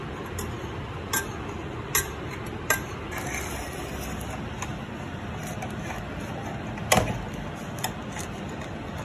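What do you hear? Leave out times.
A knife blade run around the edges of a sponge cake in a metal baking tray, clicking against the tray's rim.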